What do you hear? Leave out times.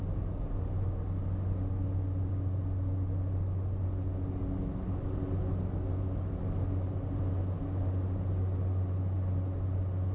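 Cessna 208 Caravan's PT6A turboprop engine and propeller droning steadily at takeoff power, heard from inside the cockpit as the aircraft lifts off and climbs out.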